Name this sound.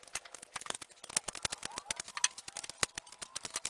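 whittling knife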